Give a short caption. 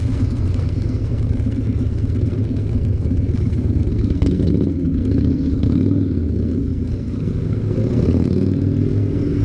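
BMW R100 air-cooled boxer twin running under way, its revs rising and falling through the gears.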